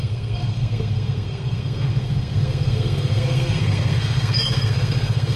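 A steady low rumble, getting slightly louder in the second half, with a brief high-pitched tone about four seconds in.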